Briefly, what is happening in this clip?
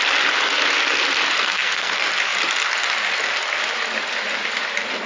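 OO gauge model trains running along the track: a steady rattling hiss of small metal wheels on rail.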